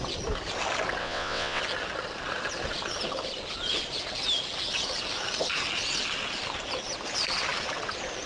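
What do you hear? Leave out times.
Wild birds calling and chirping, many short calls scattered through a steady outdoor background.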